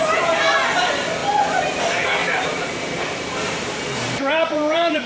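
People's voices throughout, not clear enough to make out words. From about four seconds in, one louder voice comes to the front, rising and falling in pitch as in a drawn-out holler.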